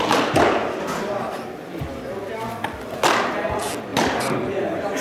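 Baseballs smacking into leather gloves, about five sharp pops at irregular intervals that echo in a large gym, over a murmur of voices.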